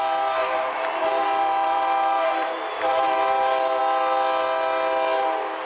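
A loud multi-tone horn sounding a steady chord in two long blasts of about three seconds each, the second stopping about five and a half seconds in.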